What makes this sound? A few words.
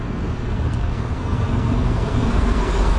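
vehicle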